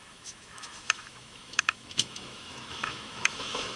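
Handling noise: a run of irregular sharp clicks and taps with some rustling as the camera is picked up and moved about, close to the microphone.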